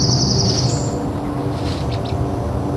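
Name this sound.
bird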